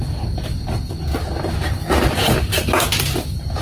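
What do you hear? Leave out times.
A long cardboard box being cut open and handled on a wooden table: tearing at its seal, rubbing and sliding.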